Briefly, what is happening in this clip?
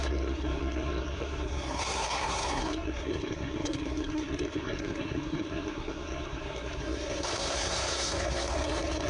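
Bench pillar drill running steadily.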